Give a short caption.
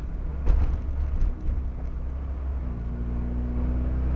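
Fiat 126p's air-cooled two-cylinder engine heard from inside the car, running at light throttle through a tight turn.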